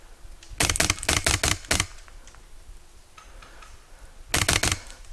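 Airsoft rifle firing: a rapid string of about seven sharp shots, then a quick burst of three and a single shot near the end.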